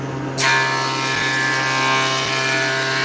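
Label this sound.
table saw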